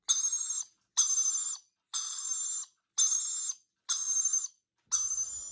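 Small parrot giving harsh, shrill screeches over and over, about one a second, each call about half a second long with a clean gap between.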